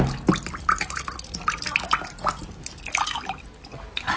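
Meltwater dripping from a dome of frozen ice into a glass mug of liquid: a quick run of plinking drops mixed with many small clicks.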